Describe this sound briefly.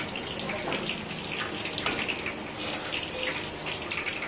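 Boondi, drops of gram-flour batter, sizzling and crackling steadily as they deep-fry in hot oil in a kadai.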